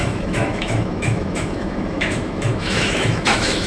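Close-miked eating sounds of a person chewing beef-foot curry (gulai tunjang) by hand: wet chewing and lip-smacking clicks, several to the second, with a longer, louder wet sound about three seconds in as a piece of beef foot on the bone goes to the mouth.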